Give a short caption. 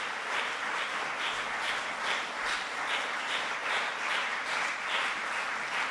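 Audience applauding steadily after a solo piano performance.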